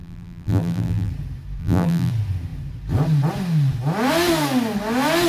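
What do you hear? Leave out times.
Kawasaki Z1000's inline-four engine through a 4-into-1 Yoshimura carbon exhaust, running under way: a steady note that climbs slowly and steps down several times.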